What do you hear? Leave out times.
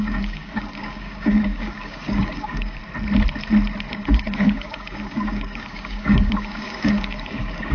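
Hull of a small Sabot sailing dinghy slapping into choppy waves under sail, with water rushing and splashing along the sides.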